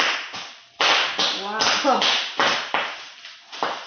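Hands rubbing and tapping over the hard plastic shell of a football helmet: a quick run of short scraping strokes, about two or three a second.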